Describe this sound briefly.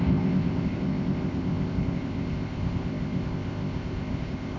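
Boeing 777-300ER cabin noise heard beside the wing: the GE90-115B engines and airflow make a steady, even noise strongest in the low range, with a faint constant whine above it.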